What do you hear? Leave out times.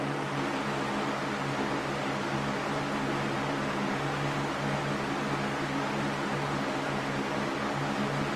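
Mastercraft large metal-grille floor fan running steadily: an even rush of air over a low, constant hum.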